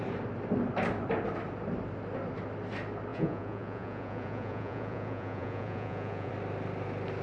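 Diesel engine of a Manitou telehandler idling steadily. A few short knocks about half a second in and again around three seconds in, as a concrete panel is shifted into place.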